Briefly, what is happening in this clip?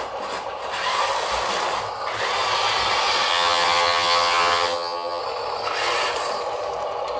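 Huina remote-control dump truck's electric drive motor and plastic gearbox whirring as it drives over sandy ground, getting louder and softer as it moves.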